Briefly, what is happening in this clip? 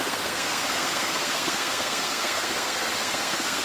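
Steady rush of whitewater river rapids, an even hiss with no distinct splashes or strokes standing out.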